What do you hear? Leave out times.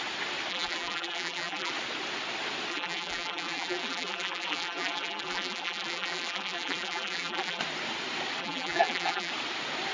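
Steady rushing of flowing water in a forest stream.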